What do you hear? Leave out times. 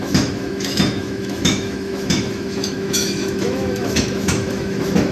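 Hand hammer striking steel scissor-blade blanks on a steel anvil.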